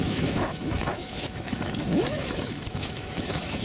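Tent and tarp fabric flapping heftily in strong gusty wind, with irregular slaps and cracks over a steady rush of wind.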